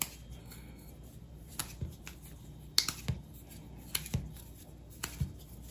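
Small pieces of dumpling dough being pinched off a rolled rope of dough and set down on a countertop: soft sharp taps about once a second, often in quick pairs.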